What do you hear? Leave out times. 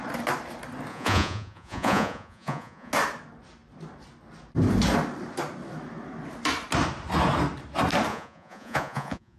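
Skateboard tricks on a concrete garage floor and wooden pallet ledge: a run of sharp clacks and slaps from the board popping, hitting the ledge and landing, with urethane wheels rolling on concrete between them.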